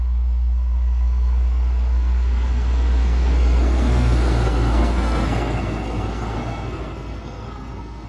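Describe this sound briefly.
Self-propelled rail maintenance vehicle running along the track.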